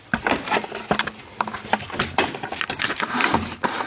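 Irregular light clicks and rattles of hands handling things on the workbench, coming in quick clusters with short pauses between them.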